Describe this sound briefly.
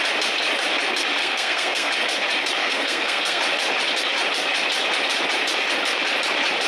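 Steam locomotive 1369 hauling its train at speed, heard from just behind the engine: a fast, even beat mixed with the noise of wheels running on the rails.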